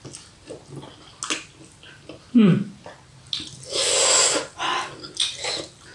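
A person eating spicy chili food: small chewing and lip clicks, a short vocal sound falling in pitch a few seconds in, then a hissing breath through the mouth for about a second, a reaction to the heat of the chili.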